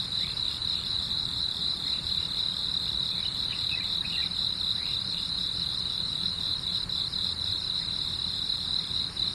early morning, Next to the river, Insects sounds, Chicken sounds
Puli Township, 水上巷, 8 June 2016